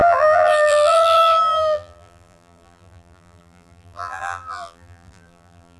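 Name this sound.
rooster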